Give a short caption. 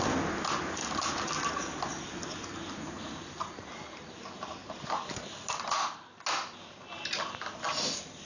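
Handling noise as a fishing rod is worked out of a split white plastic wiring tube.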